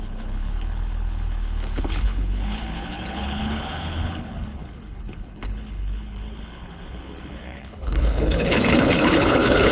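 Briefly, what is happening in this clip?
A low rumble.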